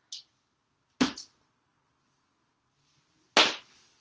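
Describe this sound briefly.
Handling and movement sounds: a handful of separate soft knocks and clicks and one brief rustle, spaced out with silence between.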